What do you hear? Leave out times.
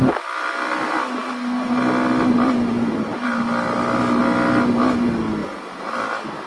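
Yamaha MT-15's single-cylinder motorcycle engine running under way, its pitch rising and falling as the bike speeds up and slows.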